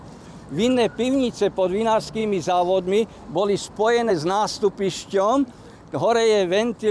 Unedited recording of a talk about local neighbourhood.